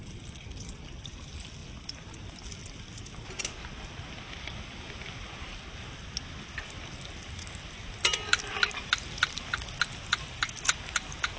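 Vegetable chops deep-frying in hot oil in a metal kadai: a steady sizzle and bubbling. From about eight seconds in, a run of sharp metallic clicks, about three a second, as a metal spatula knocks against the wok while turning the chops.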